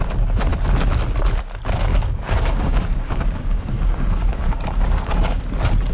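Mountain bike rolling over rough, rocky trail: a dense, irregular clatter of tyres and rattling bike parts, over a steady rumble of wind buffeting the microphone.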